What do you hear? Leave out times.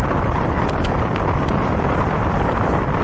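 Loud, steady wind buffeting the microphone of a camera held out of a moving car's window.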